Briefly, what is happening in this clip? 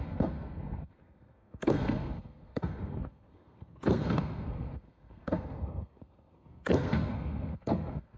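A 16-shot, 500-gram consumer fireworks cake firing aerial shells.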